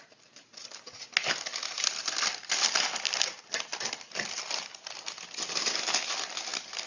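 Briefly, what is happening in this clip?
Tissue paper crinkling as hands fold it over packaged snacks in a cardboard subscription box.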